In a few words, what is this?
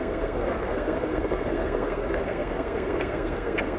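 car interior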